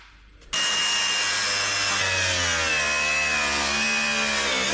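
A Milwaukee cordless angle grinder starts about a second in and cuts through a seized, rounded-off bolt. It gives a loud, steady whine whose pitch dips as the disc bites, then stops at the very end.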